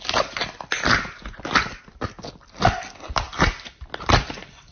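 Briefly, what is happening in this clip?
Slime being squeezed, stretched and pulled apart by hand: irregular sticky crackles and snaps in clusters.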